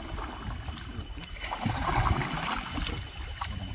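Water sloshing and lapping, with light irregular splashes, as people move through it.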